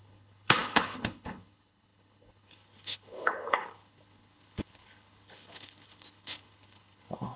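Kitchen pans and plates clattering as they are handled and set down, with a quick run of knocks about half a second in and a couple of lighter knocks near the end.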